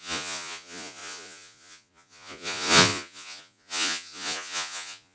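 Foil gift wrap and plastic packaging crinkling and rustling as a present is handled and pulled out, in uneven bursts with the loudest crackle about two and a half seconds in.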